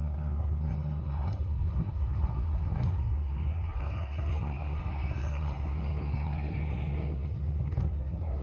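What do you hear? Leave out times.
Touring motorcycle's engine running with a steady low rumble at low road speed, with some wind noise.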